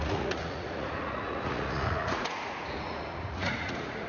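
Squash rally: the ball cracks off rackets and the walls of a glass-backed court four times, about a second apart, echoing in the hall. Shoes squeak briefly on the wooden floor near the middle.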